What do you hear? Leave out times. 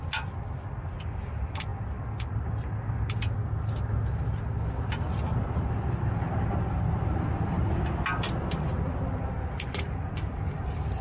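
Scattered, irregular sharp metallic clicks and taps of tools and parts being handled as the oil pickup tube is worked into place under a GM 5.3 V8, over a steady low rumble.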